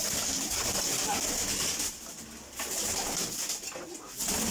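Domestic pigeons cooing in a loft, along with wing flutters and rustling as the birds move around the breeding cages.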